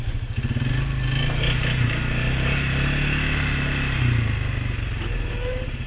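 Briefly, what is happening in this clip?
ATV engine running as it is ridden.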